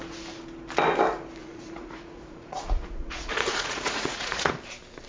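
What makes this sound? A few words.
plastic packaging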